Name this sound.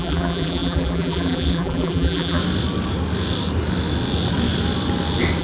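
cricket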